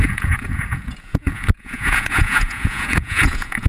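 Rustling and scraping handling noise on a GoPro action camera as it is moved about, with several sharp knocks.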